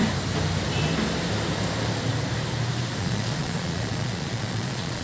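Rain falling steadily, an even hiss with a low rumble underneath, and a single sharp click just after the start.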